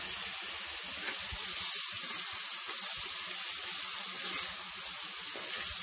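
Chopped tomatoes sizzling in hot oil with sautéed onion and garlic in a kadai, stirred with a steel ladle: a steady frying hiss. A sharp knock of the ladle against the pan right at the start.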